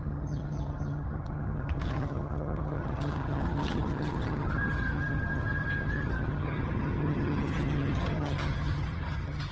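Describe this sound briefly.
Outdoor field sound from a handheld camera: a low rumble of wind on the microphone, with scattered footsteps and handling clicks.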